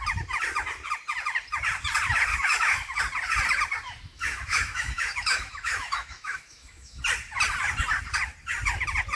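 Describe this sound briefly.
A colony of birds nesting in holes in the cliff, calling continuously with many short overlapping calls.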